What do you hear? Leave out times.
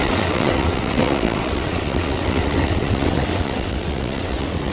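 Steady low rumble of an R179 subway car's wheels on the rails at speed, heard from inside the car.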